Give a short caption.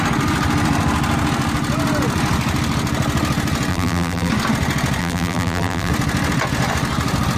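The small engine of a concrete block-making machine running steadily with a fast vibrating rattle.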